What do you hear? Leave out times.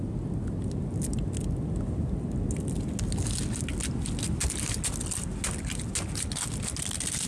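Water splashing and bubbling in a shallow rocky tide pool.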